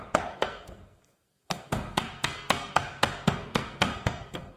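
Raw whole chicken on a plastic cutting board being pounded with a handheld kitchen tool to tenderize it. Quick sharp strikes come about five a second, with a brief pause about a second in.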